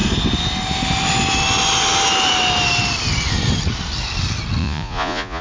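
Radio-controlled car motor running at speed, a high whine that slowly falls in pitch over a few seconds before fading.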